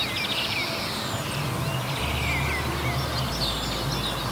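Countryside ambience: small birds chirping in short scattered calls over a low, steady rumble.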